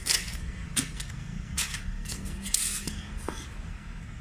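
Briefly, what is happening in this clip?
Foam packing strips and cardboard scraping and rubbing as they are pushed into place inside a corrugated cardboard box. The sound comes as a series of short, uneven scrapes and knocks.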